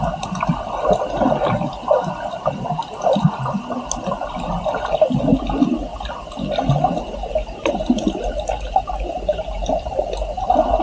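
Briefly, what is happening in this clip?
Muffled water noise, as heard with the microphone in or at the water.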